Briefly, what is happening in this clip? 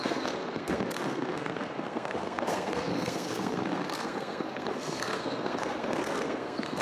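Mass New Year's fireworks.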